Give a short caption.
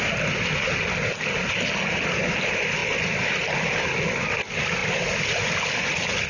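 Large waterfall and the cascades below it rushing.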